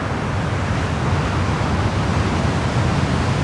Island - Bird on the beach in a fog